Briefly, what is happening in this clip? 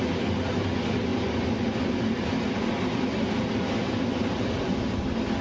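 Class 421 '3-CIG' slam-door electric train running along the track, heard from on board at an open window: a steady rumble of wheels and running gear with occasional clickety-clack over rail joints.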